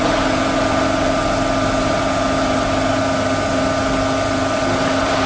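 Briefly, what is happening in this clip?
Steady background hum with a few constant tones over an even hiss, the noise floor of an old analogue video recording; no footsteps or other movement stand out.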